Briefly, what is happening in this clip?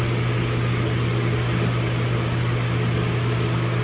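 A steady low hum with a faint hiss, unchanging throughout.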